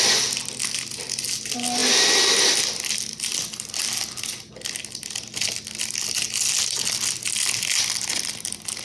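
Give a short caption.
Clear plastic wrapper crinkling and tearing as a small squishy mochi toy is unwrapped by hand, with sharp crackles throughout.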